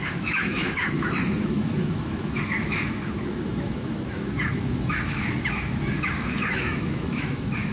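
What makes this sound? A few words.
birds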